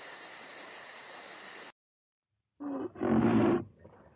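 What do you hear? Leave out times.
A string of short animal sound clips cut one after another: a steady drone with held tones, high chirping, hen and chick calls, a steady buzz.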